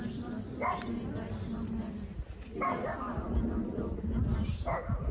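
A dog barking four times at uneven intervals, over a low murmur of voices.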